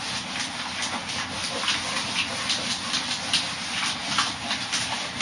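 Whiteboard eraser wiping marker off a whiteboard in repeated back-and-forth strokes, a rubbing swish about two or three times a second.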